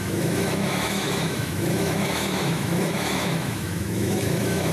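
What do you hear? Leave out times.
1974 Honda CB360's air-cooled parallel-twin engine running and being revved up and down unevenly, over and over.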